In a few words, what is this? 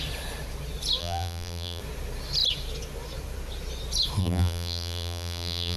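bird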